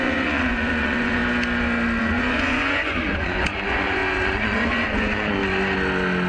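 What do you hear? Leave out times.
Yamaha YZF-R6 inline-four engine at high revs, heard from a camera on the bike's tail at speed.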